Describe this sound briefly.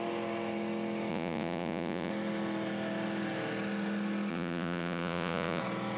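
Two-engine Ford mud-bog truck running wide open at full throttle.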